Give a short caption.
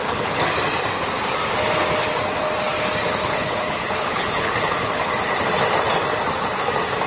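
Passenger train locomotive horn sounding two blasts with a brief break.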